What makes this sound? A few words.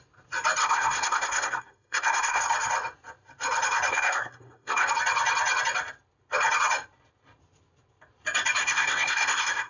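file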